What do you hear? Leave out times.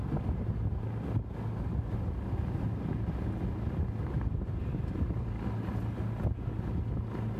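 Twin Allison V-1710 V-12 engines of a Lockheed P-38 Lightning running at a steady speed, a loud unbroken low drone with propeller noise.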